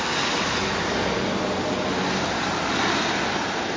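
Class 156 Sprinter diesel multiple unit passing close by: a loud, steady rush of diesel engine and wheel-on-rail noise that swells in the first second and eases slightly near the end.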